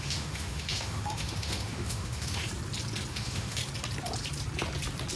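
Light rain or rainwater dripping: many scattered, irregular drops tapping, over a low steady rumble.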